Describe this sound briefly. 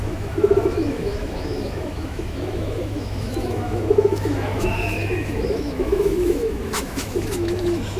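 Domestic highflyer tumbler pigeons cooing, one soft low call after another with no break, the calls overlapping. A steady low hum sits beneath, on and off.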